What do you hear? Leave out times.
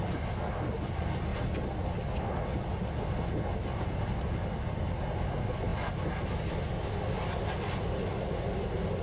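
KTR700-series diesel railcar running along the line: a steady engine drone with rail and running noise.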